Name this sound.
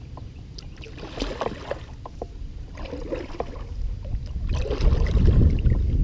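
kayak paddle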